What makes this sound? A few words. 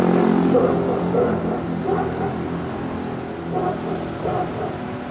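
engine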